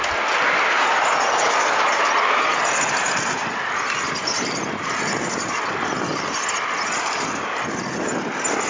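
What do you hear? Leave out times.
Bicycle riding along a paved street, heard from the moving bike.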